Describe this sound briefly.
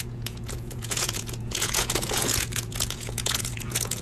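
Clear plastic wrapper of a Panini 2016 Absolute Football card pack being torn open and crinkled by hand.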